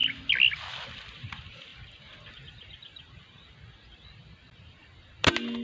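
Small birds chirping a few times in the first second, with fainter chirps a couple of seconds later. About five and a half seconds in comes a single sharp crack, the shot of a CO2 air rifle, followed by a short steady tone.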